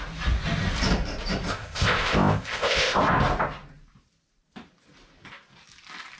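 A large plywood sheet scraping and knocking as it is taken down and slid against a wooden wall, loud for about four seconds, then near quiet with a few light knocks.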